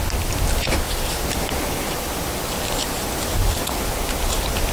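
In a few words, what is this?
knife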